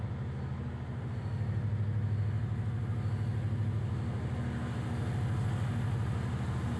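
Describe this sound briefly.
An EMD GP40-2W diesel locomotive's 16-cylinder two-stroke engine runs as it leads a freight train toward the listener.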